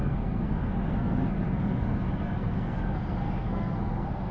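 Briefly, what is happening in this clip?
Inside-cabin sound of a BMW E90 328i xDrive cruising on the highway.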